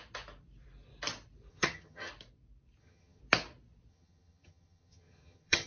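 A handful of short, sharp taps and clicks from hand movements, three about half a second apart after the first second, then single ones at about three and a half seconds and near the end.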